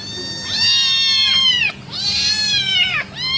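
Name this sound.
kitten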